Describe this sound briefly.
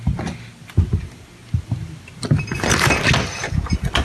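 Footsteps and scattered small knocks and clicks moving across a wooden floor.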